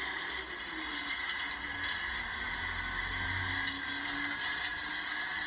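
Crawler bulldozer working: a low engine rumble under a steady high-pitched squeal and clatter from its steel tracks.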